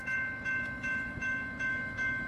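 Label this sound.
train horn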